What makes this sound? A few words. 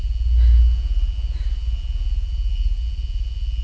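rumble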